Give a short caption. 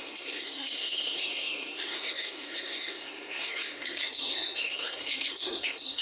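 A dense chorus of small songbirds, many overlapping high chirps and quick rising and falling notes, running on without a break.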